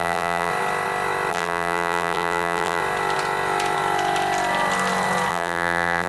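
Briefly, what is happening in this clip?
FoodSaver vacuum sealer's pump running steadily, drawing the air out of a pouch of frozen soup.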